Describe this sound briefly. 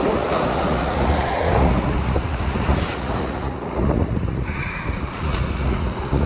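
Sea surf breaking and washing against a rocky shore, with gusty wind buffeting the microphone in uneven low rumbles.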